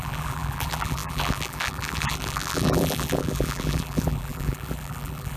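Footsteps crunching irregularly on a sandy gravel road shoulder, over a steady low rumble.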